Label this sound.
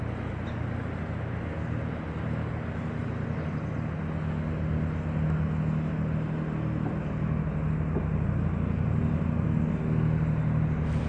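engine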